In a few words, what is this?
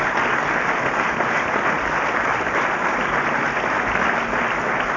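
applause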